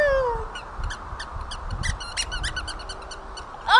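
A woman's drawn-out exclamation that falls away in the first moment, then a run of short, sharp squeaks and clicks from a plush dog toy's squeaker as it is squeezed and a puppy noses at it.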